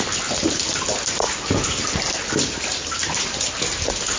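Water dripping and trickling inside a limestone cave: scattered drops falling over a steady wet hiss, with one sharper drop about one and a half seconds in.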